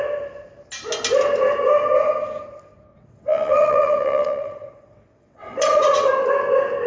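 A dog crying out in repeated long howling cries, each starting sharply and held at a steady pitch for about one and a half to two seconds, coming roughly every two and a half seconds. The cries come while forceps work inside its open maggot-infested wound.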